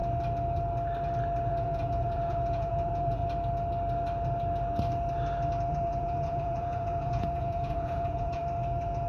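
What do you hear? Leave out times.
Monitor 422 kerosene heater running with its burner lit: a steady hum carrying one constant pitched tone, with rapid, uneven ticking throughout.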